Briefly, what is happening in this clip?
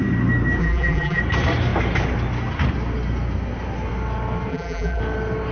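SEPTA Kawasaki light-rail trolley heard from inside the car as it runs through an underground station: a steady rumble of wheels and motors.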